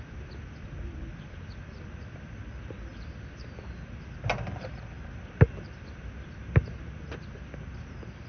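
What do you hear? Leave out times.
Basketball bouncing on an outdoor hard court: about ten sharp single thuds at irregular intervals, as the ball is dribbled and comes down after a shot.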